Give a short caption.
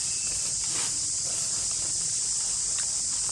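Steady, high-pitched buzzing of an insect chorus, with a few faint clicks and a couple of brief high chirps over it.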